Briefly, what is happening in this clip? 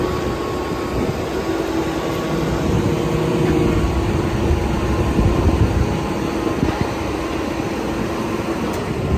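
A motor vehicle engine running.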